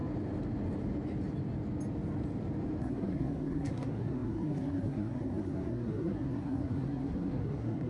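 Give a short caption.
Steady engine and airflow noise in the cabin of an Airbus A319 from a seat over the wing, as the airliner comes in low over the runway to land, with a few faint clicks.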